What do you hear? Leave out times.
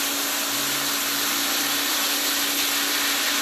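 Clarke single-disc rotary floor machine running steadily, sanding a laminate floor: a steady motor hum under a dense hiss from the pad abrading the surface.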